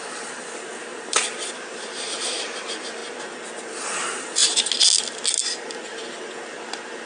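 Brief rustling and clicking handling noises, one about a second in and a cluster of sharper ones around four and a half seconds in, over a steady low hum.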